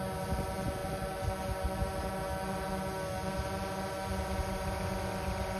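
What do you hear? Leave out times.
DJI Mavic 2 Zoom quadcopter hovering: its propellers make a steady buzzing whine of several pitches at once, holding one speed.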